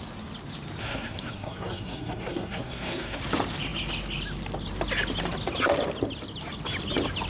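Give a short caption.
A flock of chicks cheeping without a break, many short high falling peeps, with a few sharp knocks from the feed being handled.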